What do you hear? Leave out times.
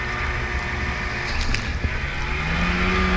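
Inflatable rescue boat's outboard motor running through surf, its pitch rising and falling again and again as the throttle is eased and opened over the waves. Wind and water noise run underneath, with a few sharp hits.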